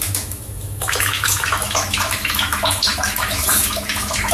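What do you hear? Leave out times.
Water sounds in a small tiled bathroom: a steady wash of water with scattered small splashes and drips.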